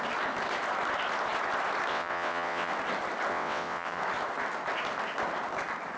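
Audience applauding: a room of people clapping after an oath of office, swelling about two seconds in and dying away near the end.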